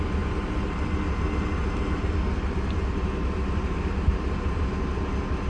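Engine of an Asplundh tree-service truck running steadily as a low rumble, with one brief low thump about four seconds in.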